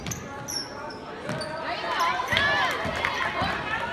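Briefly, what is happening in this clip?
Basketball dribbled on a hardwood gym floor during play, with repeated bounces, sneaker squeaks and voices calling out across the court.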